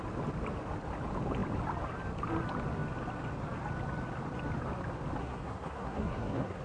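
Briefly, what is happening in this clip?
Water lapping and trickling against a sailing catamaran's hulls as it moves slowly, with many small splashes and ticks throughout.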